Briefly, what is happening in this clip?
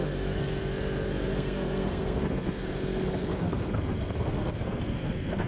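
Sport motorcycle engine running at a steady cruise, under heavy wind noise on the microphone.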